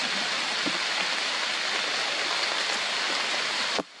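Steady heavy rain falling on forest foliage, an even hiss. It cuts off abruptly near the end, with two sharp clicks.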